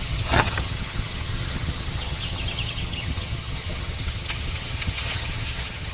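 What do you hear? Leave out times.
Raw chicken strips sizzling on a fire-heated rock as they are laid on it, a steady hiss.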